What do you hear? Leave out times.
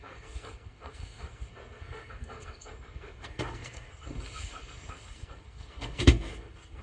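German Shepherd-type dog panting in a steady rhythm.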